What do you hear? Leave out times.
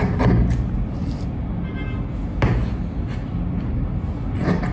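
Tailor's shears snipping through cotton-viscose fabric on a cutting table.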